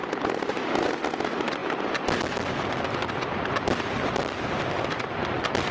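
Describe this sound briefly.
Daytime fireworks display: an unbroken barrage of bangs and crackling as aerial shells and ground-fired pieces go off in rapid succession.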